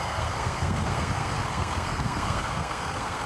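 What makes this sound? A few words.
fire engine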